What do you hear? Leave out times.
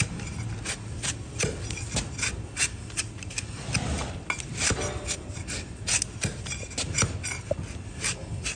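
A large flat hoof-paring blade shaving the sole of a donkey's hoof: a run of sharp crisp cuts and scrapes as thin slices of horn come away, with a few longer scraping strokes. A steady low hum sits underneath.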